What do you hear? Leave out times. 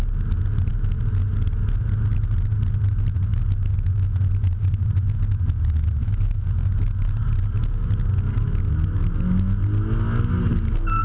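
Honda Civic heard from inside the cabin while driving: a steady low engine and road rumble.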